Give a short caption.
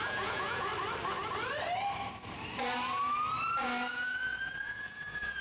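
Sirens of several fire vehicles passing one after another, overlapping as they wail slowly up and down.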